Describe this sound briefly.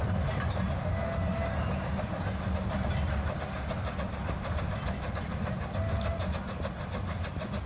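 Two-foot gauge steam train running along the line, a low rumble with regular wheel clicks, fading steadily as it moves away.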